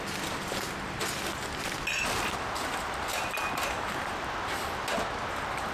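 Steady rain hiss with irregular sharp knocks scattered through it.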